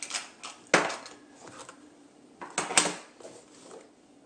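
Metal keys and hardware clinking as items are shifted inside a small zippered pouch: a sharp clink about a second in, a cluster of clinks near three seconds, and quieter handling rustle between.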